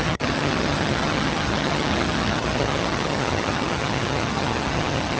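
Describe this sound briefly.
Steady rushing of a mountain waterfall, an unbroken even roar of falling water.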